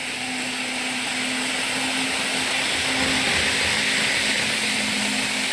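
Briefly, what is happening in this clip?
Model train running on the layout's track.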